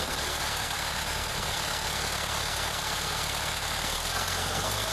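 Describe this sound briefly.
T-40 tractor's diesel engine running as it is driven, its low note stepping up and down with throttle and load, over a steady hiss.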